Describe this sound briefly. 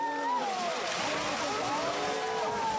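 Discharge water of the Tsūjun Bridge stone arch aqueduct bursting out of its outlets.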